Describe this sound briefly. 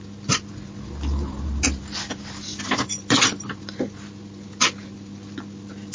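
Metal ladle clinking and scraping against a steel pot and clay bowls as hot rice pudding is ladled into terracotta bowls, with scattered sharp knocks of the bowls being handled and set down on a tray.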